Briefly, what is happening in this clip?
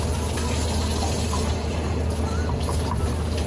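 Pot of mung bean soup simmering, a steady bubbling hiss over a low hum.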